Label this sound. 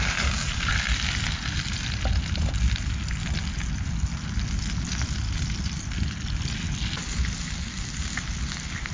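frying pan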